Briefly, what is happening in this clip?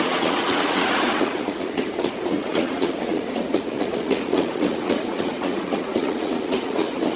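Passenger coaches of a long train rolling past, their wheels clicking steadily and rapidly over the rail joints with a continuous rumble.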